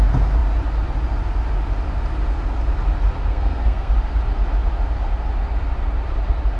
all the mornings of the ... - jan 29 2013 tue